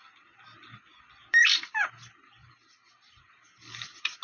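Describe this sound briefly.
Rose-ringed parakeet giving short, sharp calls that sweep down in pitch.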